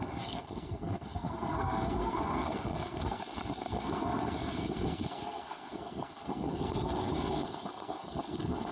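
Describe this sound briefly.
Wind buffeting the microphone in a heavy, gusting rumble, with the Kawasaki Ultra 150 jet ski's two-stroke engine faintly heard over it, its pitch rising and falling as the craft runs and turns on the water.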